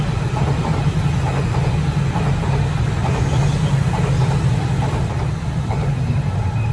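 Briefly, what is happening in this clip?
E5 series Shinkansen train passing at speed on an elevated track: a steady, loud low rumble with faint rattling from the wheels and running gear.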